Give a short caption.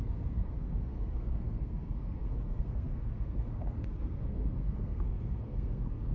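Steady low underwater rumble, with faint small ticks scattered through it.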